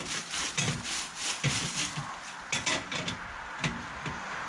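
Metal stovepipe sections on a small wood stove knocking and clunking as they are pushed and fitted together by hand: a series of sharp knocks, roughly one a second.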